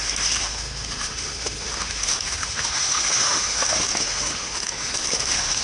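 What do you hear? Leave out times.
Water splashing and trickling as a dense crowd of netted climbing perch thrash at the surface and a plastic basket scoops through them, water draining from the basket, with many small irregular slaps and splashes.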